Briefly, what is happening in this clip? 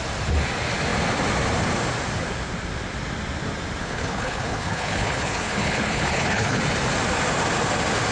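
Ocean surf washing onto the beach, swelling and easing in long washes.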